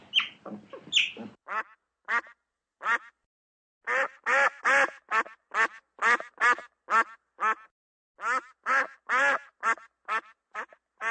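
An animal calling in a long run of short, evenly repeated calls, about two or three a second, after a few sharp sweeping calls at the start. Near the end it cuts to a steady background hiss.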